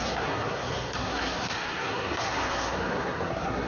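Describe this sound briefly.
Ice hockey play on a rink: skate blades scraping the ice under a steady wash of rink noise, with several sharp clacks of sticks and puck.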